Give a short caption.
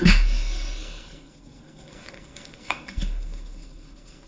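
Tarot cards being handled and drawn from the deck: scattered clicks and taps.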